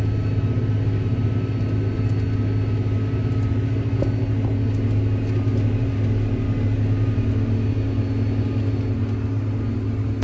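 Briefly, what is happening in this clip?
Case IH combine running at road speed, heard from inside the cab: a steady low drone that does not change.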